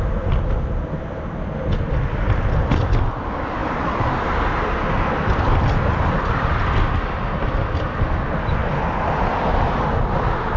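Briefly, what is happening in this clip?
Wind rushing over the microphone and road noise while riding a bicycle through city streets.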